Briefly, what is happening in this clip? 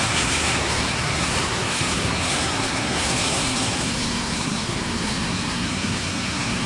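A steady low engine hum.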